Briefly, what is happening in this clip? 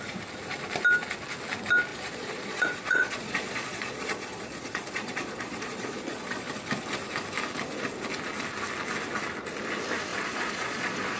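Shaving brush whipping soap into lather in a ceramic bowl: a steady wet swishing that grows louder and fuller as the lather builds, with a few sharp knocks of the brush against the bowl.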